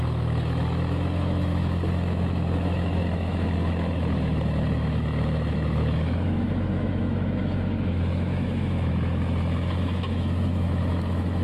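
Indo Farm 3048 tractor's diesel engine running steadily under load while it drives a rotavator through wet paddy mud; its drone shifts slightly about six and a half seconds in.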